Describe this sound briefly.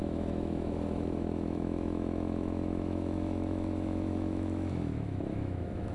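Honda CBR150R single-cylinder motorcycle engine running under way, its pitch drifting gently up and down with the throttle.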